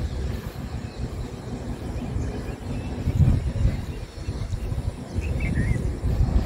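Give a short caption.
Outdoor ambience picked up by a handheld phone microphone: an uneven low rumble of wind and handling.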